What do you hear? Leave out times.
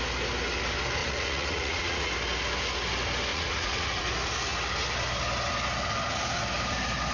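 Loram rail grinder working close by: its rotating grinding stones run on the rail with a steady, harsh grinding noise over the low drone of its diesel engines.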